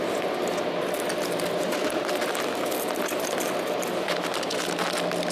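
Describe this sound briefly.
Split kindling sticks clicking and clattering lightly against one another as they are leaned into a teepee over dry wood shavings.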